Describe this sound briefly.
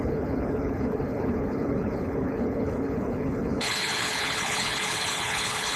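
Su-35S fighter jet engines running on the ground: a loud, steady jet roar with a high turbine whine, in several spliced clips whose tone changes abruptly.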